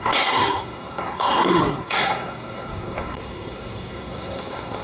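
Stainless steel pot lid clanking against the rim of a cooking pan as it is put on, about four sharp metal clanks in the first two seconds, then a faint steady hiss.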